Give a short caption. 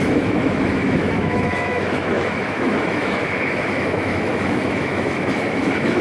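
Pakistan Railways passenger coaches running along the track, with steady wheel-on-rail noise heard from an open coach doorway.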